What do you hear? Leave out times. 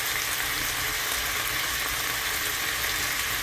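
Strips of bacon sizzling and crackling steadily in a nonstick frying pan, early in the cooking while the bacon is still raw.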